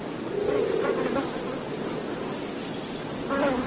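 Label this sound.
fly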